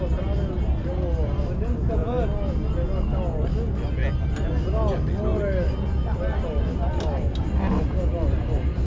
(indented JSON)
{
  "title": "Castello, Venezia, Italie - Tourists in Venice",
  "date": "2015-10-22 15:38:00",
  "description": "From a terrace restaurant in Venice, Zoom H6",
  "latitude": "45.43",
  "longitude": "12.35",
  "altitude": "1",
  "timezone": "Europe/Rome"
}